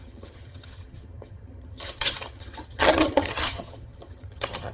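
A round plastic takeaway tub being opened by hand: sealing tape peeled off and the snap-on plastic lid worked loose, giving irregular crinkling and rustling, loudest about three seconds in, with a few sharp clicks near the end.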